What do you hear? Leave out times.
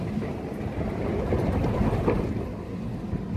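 Cabin noise of a Nissan Pathfinder driving slowly on a gravel road: a low, uneven rumble of tyres on gravel and bumps, with the engine underneath.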